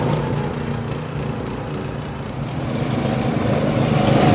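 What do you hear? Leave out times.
Small go-kart engines running on a track, their pitch rising and falling as they speed up and slow down.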